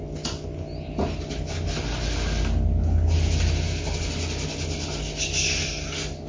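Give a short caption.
Thin cardboard outer sleeve of a boxed graphics card being slid off the inner box.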